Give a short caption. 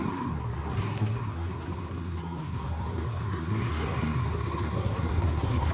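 Two monster trucks' engines revving.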